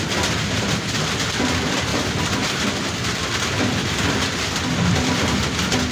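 Heavy rain falling on leaves and grass: a steady hiss dotted with many close drop hits.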